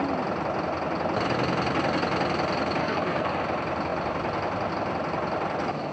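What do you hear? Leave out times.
A fire engine's motor running at a steady idle, a constant noisy hum.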